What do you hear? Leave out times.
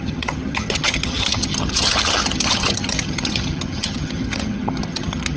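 Thin clear plastic plant wrapping crinkling and crackling as it is handled and pulled off a plant.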